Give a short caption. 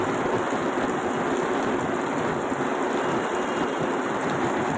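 Heavy rain pouring onto a flooded road: a loud, steady, even hiss of downpour splashing into standing water.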